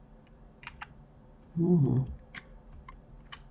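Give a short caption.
Scattered clicks of a computer mouse and keyboard, about a dozen sharp single clicks, over a low steady electrical hum.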